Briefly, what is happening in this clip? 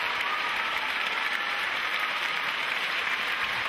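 Large theatre audience applauding steadily.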